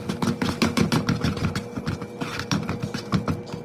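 Potato masher clicking and knocking against a bowl as boiled potatoes are mashed: several quick, irregular taps a second.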